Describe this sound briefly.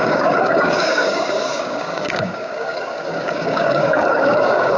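A scuba diver breathing through a regulator underwater: hissing inhalations alternate with longer bubbling exhalations, in a slow rhythm.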